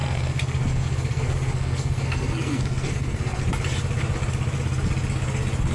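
A small engine running steadily at low speed, a constant low rumble of fast even pulses, with a few faint clicks over it.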